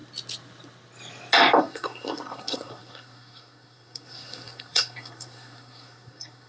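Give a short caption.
Small objects being set down and handled on a desk: a few sharp knocks and clinks.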